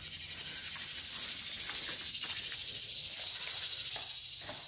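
Steady, high insect chirring from crickets, heard faintly, with a few soft taps.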